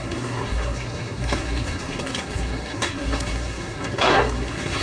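Black plastic parcel bag being cut open with scissors and handled, giving quiet crinkling and a few faint snips, then a short, louder plastic rustle about four seconds in as a wrapped item is pulled out.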